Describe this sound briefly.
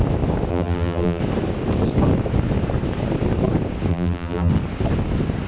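Tropical storm wind buffeting the microphone in uneven gusts, over storm waves surging and breaking along the shore.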